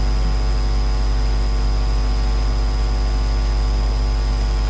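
Steady electrical mains hum with a faint high whine and hiss: the recording's own background noise, with no other sound.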